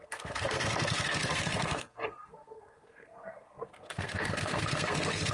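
Domestic sewing machine running in two stitching runs of about two seconds each, with a short pause between, as fabric is fed under the presser foot to sew a neckline seam.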